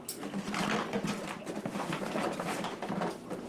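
Paper bag and gloves rustling as dry ice is dug out of a cooler: a string of irregular soft crinkles and small knocks.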